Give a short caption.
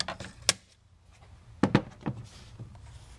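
Plastic clicks and knocks from the air intake snorkel as its clips are released and the snorkel is worked loose from the engine. About eight sharp snaps.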